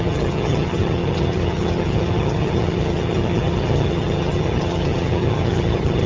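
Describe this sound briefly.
Aquarium pump humming steadily under a faint water hiss, with a slow, even low pulsing, as it drives water through a fish-egg tumbler to keep the eggs moving.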